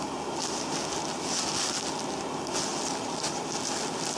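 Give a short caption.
Soft rubbing and rustling of hands and a wooden massage stick working over the sole of a bare foot on a towel, over a steady background hiss.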